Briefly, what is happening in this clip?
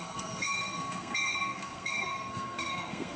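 Amtrak Pacific Surfliner bilevel train passing close, its wheels clacking and rumbling.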